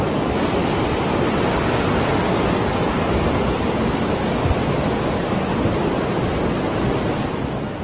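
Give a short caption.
The Aare river rushing through a narrow rock gorge: a steady, even wash of fast-flowing water.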